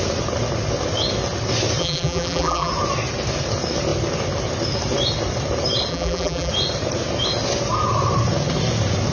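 Birds calling in the background: a short mid-pitched call every few seconds, with several brief high chirps in between, over a steady low hum.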